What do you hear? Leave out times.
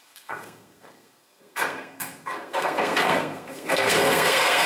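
Metal knocks and clatter from work on a truck bed's sheet metal.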